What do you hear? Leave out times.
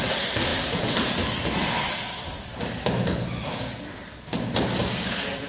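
Gloved punches smacking into focus mitts, sharp impacts coming irregularly, singly and in quick pairs.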